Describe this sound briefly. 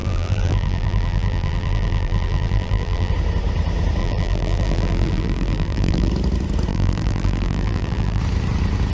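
Honda CRF1000L Africa Twin's parallel-twin engine running steadily under way, with a continuous low rumble of wind on the bike-mounted camera's microphone.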